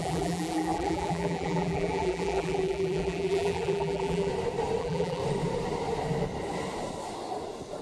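JR East E233-1000 series electric commuter train pulling out of the station and gathering speed past the platform: a steady motor tone over wheel and rail noise, growing quieter over the last couple of seconds.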